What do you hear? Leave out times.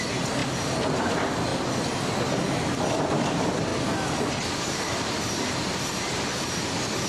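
Sawmill machinery running: a steady loud industrial din of chain conveyors and transfer decks moving boards, with faint high-pitched squeals coming and going.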